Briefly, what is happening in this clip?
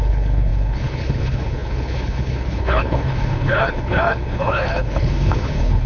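Cummins N14 diesel in a Freightliner Classic truck running at low speed, heard from inside the cab as it waits and creeps up to the scale.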